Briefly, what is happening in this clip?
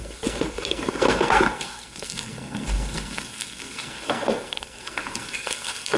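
Foil-wrapped trading card packs and their cardboard hobby boxes being handled: packs crinkle and rustle in irregular spurts as they are pulled out of the opened boxes and stacked, with a few short taps and clicks.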